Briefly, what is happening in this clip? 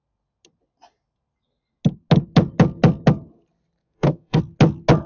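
Hammer driving nails through lead sheet into a plywood dormer cheek.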